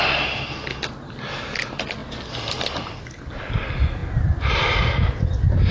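A hiker breathing hard while walking, with two long, hissy breaths, a few light clicks and wind rumbling on the microphone in the second half.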